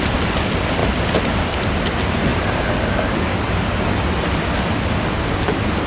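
Steady rushing noise of wind and moving water, with a few faint ticks.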